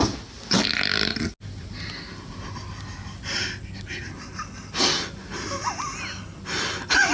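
A person's heavy breathing: breathy, wheezing exhales and gasps, the loudest about half a second in, with a few short wavering voiced sounds near the end.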